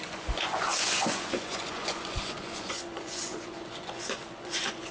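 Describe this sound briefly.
A stack of US hundred-dollar bills counted by hand: faint, crisp rustles and flicks of paper notes.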